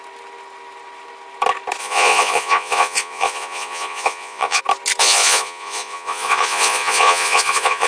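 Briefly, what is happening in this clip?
Kitchen prep sounds: scattered taps, clicks and knocks of hands, utensils and cookware in spurts, over a faint steady hum.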